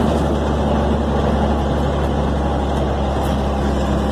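Truck engine running steadily, heard from inside the cab while driving, with a constant low hum and road noise.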